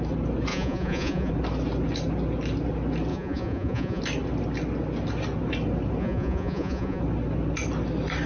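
Close-up eating sounds: soft wet chewing and mouth clicks with a few sharper taps, the loudest near the end, over a steady low hum.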